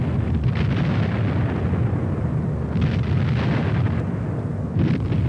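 A string of bombs exploding: a continuous low rumble of blasts, with sharper cracks standing out several times.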